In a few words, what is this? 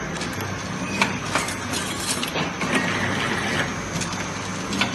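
hanger-making machine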